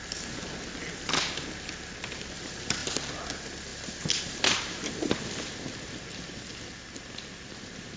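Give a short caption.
Scattered sharp cracks and snaps.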